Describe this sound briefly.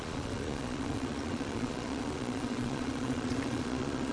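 Car driving along at a steady pace, heard from inside the cabin: engine and road noise with a steady low hum.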